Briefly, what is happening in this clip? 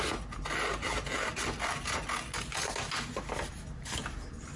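Scissors cutting paper.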